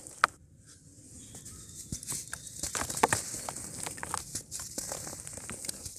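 Handfuls of cement being crumbled between the fingers, the grit pattering down onto a pile of loose cement powder, with scattered sharp little cracks as lumps break apart.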